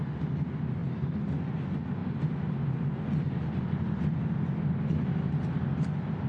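Large crowd of protesters shouting together inside a stone capitol rotunda, a loud steady roar of many voices, with a few sharp hits near the end.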